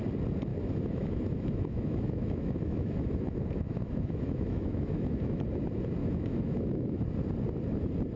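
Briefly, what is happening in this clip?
Steady low rush of wind buffeting the camera microphone, together with longboard wheels rolling over asphalt at high speed.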